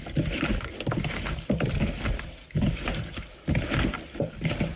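Gloved hands tossing and turning raw, seasoned chicken wings in a plastic bowl. The pieces slap and knock against each other and the bowl in an irregular string of short thuds.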